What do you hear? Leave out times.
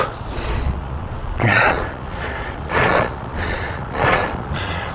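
A man breathing hard after a hill sprint.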